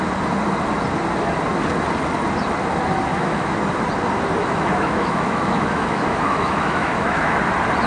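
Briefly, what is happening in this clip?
Steady outdoor town background: distant traffic hum, with a few faint, short bird chirps scattered through it.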